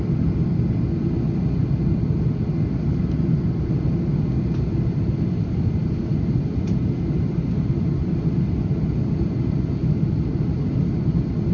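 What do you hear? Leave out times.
Steady low roar of a jet airliner's cabin on approach to landing: engine and airflow noise heard from a window seat, with a faint steady high whine.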